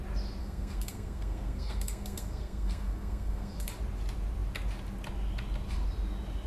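Scattered clicks of a computer mouse and keyboard, a few of them in a quick cluster about one and a half seconds in, over a steady low hum.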